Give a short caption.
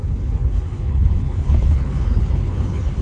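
A car's low engine and road rumble: a quiet hum while it waits at a red light.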